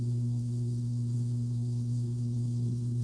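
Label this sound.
electrical hum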